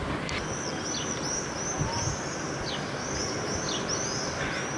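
Birds chirping: a quick run of short, high chirps, two or three a second, over a faint, steady background hum.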